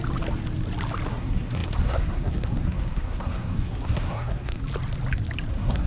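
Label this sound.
wind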